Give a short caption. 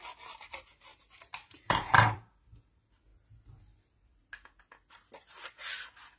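A handheld craft paper punch and a piece of cardstock being handled on a desk: short spurts of scraping, rustling and clicking.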